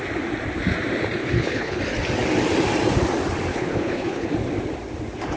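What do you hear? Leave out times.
Small sea waves washing up on a pebbly beach, the surf hiss swelling and fading as each wave runs in and draws back. Wind buffets the microphone as a low rumble underneath.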